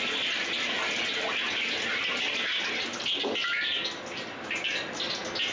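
Water hissing and sizzling in a hot wok over a gas flame as it is swirled with a ladle to rinse the wok. About three and a half seconds in, the steady hiss gives way to short, uneven spurts of sizzle.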